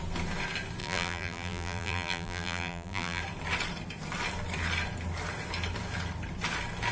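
Small raw peanuts rattling and scraping against a dry metal pan as they are stirred with a wooden spatula while being dry-roasted, an irregular run of small clicks over a low steady hum.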